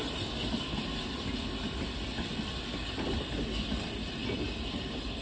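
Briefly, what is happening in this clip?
Narrow-gauge steam locomotive and its goods wagons approaching and passing close by, the exhaust, hiss and rolling of the train growing louder until it is alongside.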